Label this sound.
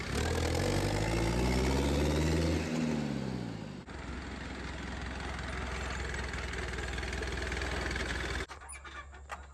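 diesel engine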